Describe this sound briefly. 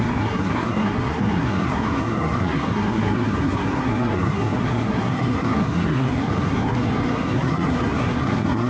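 Steady road noise inside a moving car's cabin.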